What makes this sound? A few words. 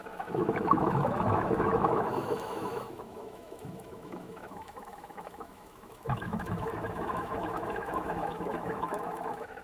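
bubbles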